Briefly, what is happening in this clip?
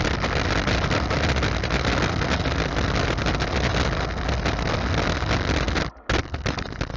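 Wind buffeting the microphone, with rolling rumble from a low-mounted camera moving along a street. It is a loud, even rush.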